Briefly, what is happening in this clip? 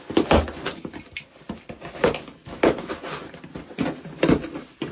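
Cardboard box being opened and rummaged through: scraping and rustling with several sharp knocks.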